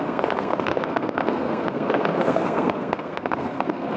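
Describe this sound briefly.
Aerial fireworks bursting in a continuous barrage: many overlapping bangs and dense rapid crackling from shells going off one after another.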